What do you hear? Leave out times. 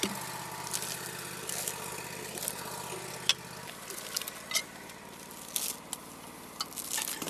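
Wood-Mizer LT40 portable sawmill's engine running steadily, its load and pitch shifting several times with a brief rising glide as the hydraulic log loader lifts the log onto the deck.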